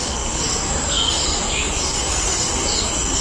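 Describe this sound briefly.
Insects droning in one continuous high tone, with many short bird chirps throughout and a low steady rumble underneath.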